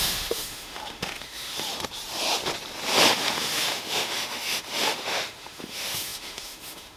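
A person shuffling and rustling around in irregular bursts, with a few light knocks, the loudest about two and a half seconds in.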